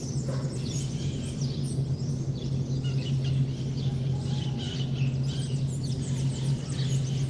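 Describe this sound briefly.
Dawn chorus of many birds chirping and calling densely and continuously, over a steady low hum.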